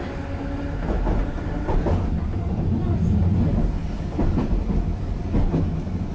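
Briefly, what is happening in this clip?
Keifuku Electric Railroad Mobo 621-type tram car running on its track, wheels rolling and clattering under the cab, heard from inside the rear cab.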